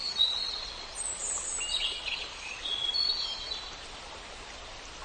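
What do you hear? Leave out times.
Birds chirping and whistling in short, high, sliding calls scattered throughout, over a steady outdoor hiss.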